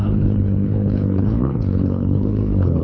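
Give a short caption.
Off-road dirt bike engine running and being revved up and down repeatedly while the bike is bogged in deep mud.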